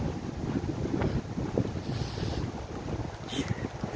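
Wind buffeting the phone's microphone outdoors: a low, uneven rumble with no clear pitch.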